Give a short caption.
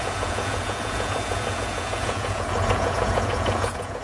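Metal lathe running while machining a rough aluminium casting.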